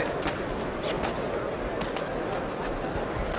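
Boxing arena background of crowd murmur and scattered voices, with about half a dozen sharp slaps of boxing gloves landing on the fighters' bodies during a clinch.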